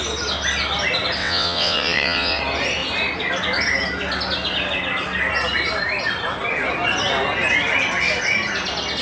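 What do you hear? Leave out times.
Several white-rumped shamas (murai batu) singing at once, a dense, continuous tangle of overlapping whistles, trills and harsh chattering calls.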